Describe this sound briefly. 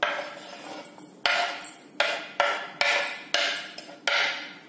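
Kitchen dishes and spoons clinking and knocking together: about a dozen sharp, irregular clinks, several ringing briefly.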